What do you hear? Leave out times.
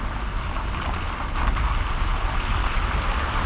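A car's tyres ploughing through flood water on a street, a steady rush and splash of water thrown up close to the microphone, over a low rumble.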